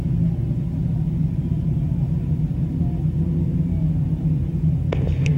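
A pack of crate-engine sportsman modified dirt cars running at slow pace speed under caution, a steady low engine rumble from the field. Two short clicks come about five seconds in.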